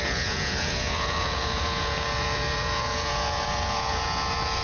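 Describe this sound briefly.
Andis AGC 2-speed electric dog clipper with a ceramic #10 blade running steadily, shaving through a thick, coarse coat in downward passes. Its hum wavers slightly now and then as the blade moves through the hair.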